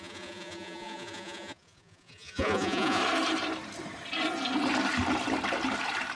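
A toilet being flushed: water rushing and swirling down the bowl from a little over two seconds in, for about four seconds, with a brief dip in the middle. It is the test flush of a toilet just reset on its flange with a new gasket and a new supply line.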